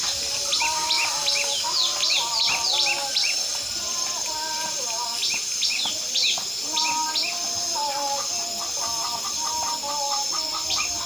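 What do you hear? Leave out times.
Chickens clucking, with small birds chirping in quick high trills.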